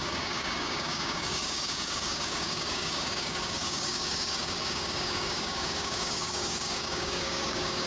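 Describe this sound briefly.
Automatic syringe production line running, its conveyor and labeling machine giving a steady mechanical whirr.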